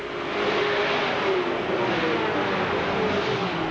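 A pack of dirt-track Sportsman stock cars racing under power through a corner, several engines running hard at once. The sound grows louder over the first second, then holds.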